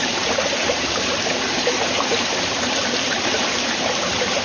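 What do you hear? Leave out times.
Shallow mountain stream trickling and running over rocks, a steady even rush.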